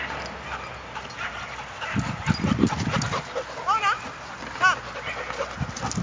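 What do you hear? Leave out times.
Puppies yipping and giving short barks at intervals while playing in a group, some calls sliding quickly in pitch.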